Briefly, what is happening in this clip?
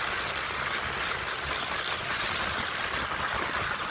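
A vehicle under way, its engine running steadily with wind and road noise rushing over the microphone.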